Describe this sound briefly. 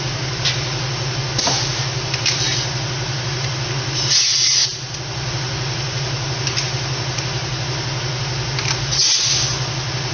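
Steady low hum of a shop exhaust fan.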